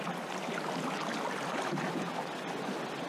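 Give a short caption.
Moving river water rushing and lapping around a canoe hull, with a few short paddle splashes and knocks scattered through it.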